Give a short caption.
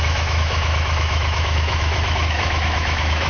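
Triumph Trident 750's inline three-cylinder engine idling steadily.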